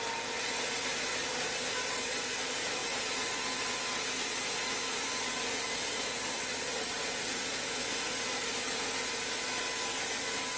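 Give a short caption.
Sawmill band saw cutting lengthwise through a very large mahogany log.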